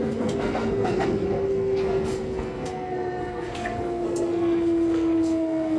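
Kintetsu 9820-series train's Mitsubishi IGBT VVVF inverter and traction motors giving a whine that slowly falls in pitch as the train slows into a station, with wheel clacks over rail joints. The whine cuts off near the end.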